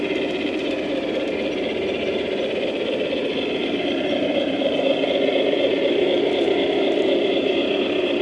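Battery-powered G-scale model train fitted with a QSI sound system, running on its garden layout with a steady engine-like hum that grows slightly louder about halfway through.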